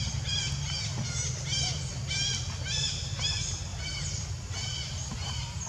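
A bird calling over and over, short high chirps about two to three a second, over a steady low rumble of background noise. The sound drops out for a moment just after the start.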